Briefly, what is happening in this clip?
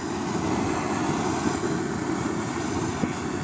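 Handheld gas torch burning with a steady hiss, its flame held against a wooden block.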